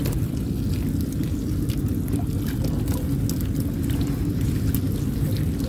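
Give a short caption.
Wet fine-mesh gill net full of tamban (sardines) being hauled into a boat, with water dripping and many small wet clicks and slaps as fish and net fall in. A steady low rumble sits underneath throughout.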